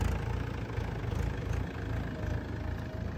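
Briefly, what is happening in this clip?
Diesel engines of a JCB 3DX backhoe loader and a Swaraj tractor running steadily, with a whine that dips now and then.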